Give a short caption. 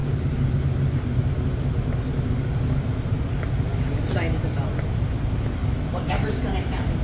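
Steady low rumble of a ship's interior, with faint voices talking in the background now and then.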